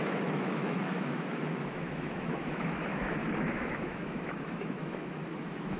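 Ocean surf washing and foaming among intertidal rocks, a steady rush of water.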